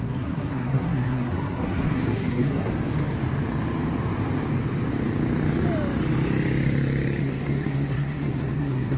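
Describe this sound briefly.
Road traffic: cars and motorcycles passing on a city road, their engines swelling and fading several times over a steady low rumble.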